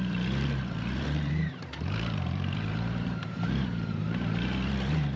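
Honda Gold Wing motorcycle's engine running under way on a rough dirt trail, with a brief drop in revs about two seconds in before it picks up again.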